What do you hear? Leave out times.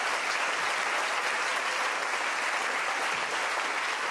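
Theatre audience applauding steadily, a dense clapping that breaks out all at once and holds at an even level.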